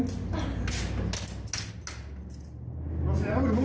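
Short metallic clicks and clinks of a tool being worked in the lock of a steel security screen door that is stuck shut, with a voice near the end.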